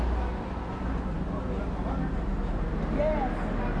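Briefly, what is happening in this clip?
Steady low rumble of road traffic.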